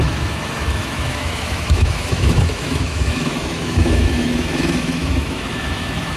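Roomba 960 robot vacuum running across a wooden floor: a steady motor whir with a faint high whine. A couple of short low knocks come about one and a half seconds in.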